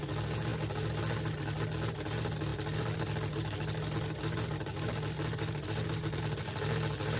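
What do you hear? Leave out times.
A no-prep Chevy Nova drag car's race engine running loud and steady at the line.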